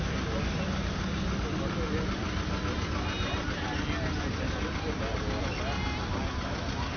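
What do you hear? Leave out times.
A tractor engine running steadily, a low rumble at an even level, with people's voices faint in the background.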